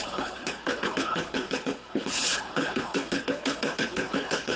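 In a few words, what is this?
mixing bowl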